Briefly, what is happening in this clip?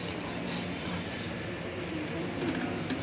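Steady background hum and hiss from a busy outdoor food stall, with a few light clicks and taps.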